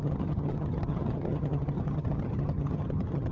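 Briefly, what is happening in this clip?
Steady rush of wind buffeting the microphone of a camera on a moving car at highway speed, mixed with deep road and driving noise. It stays even throughout, with no distinct engine note standing out.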